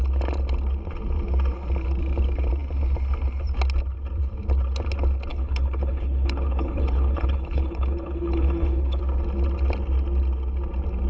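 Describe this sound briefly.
The engine of the vehicle carrying the camera, likely a motorcycle, runs at low speed. A heavy low rumble of wind and vibration sits on the microphone.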